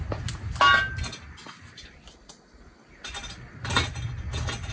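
A single sharp metallic clink with a brief ring about half a second in, followed by a few faint clicks. These are the sounds of handling the steel wall bracket, the screw and the electric drill.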